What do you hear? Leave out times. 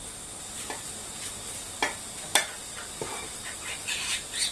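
Metal ladle clinking and scraping against aluminium cooking pots and a bowl in scattered short knocks while ingredients are scooped into a pot of coconut-milk curry, over a steady background hiss.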